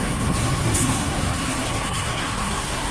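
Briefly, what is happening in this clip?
Steady hiss and rumble with a faint steady high tone running through it, with no distinct events.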